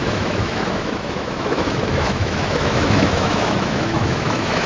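Small sea waves washing and splashing against shoreline rocks, a steady rushing of water.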